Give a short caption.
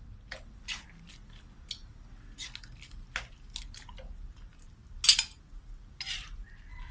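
Metal ladle stirring cubed pork in a wet sauce in an aluminium wok: scattered scrapes and clinks of the ladle on the pan.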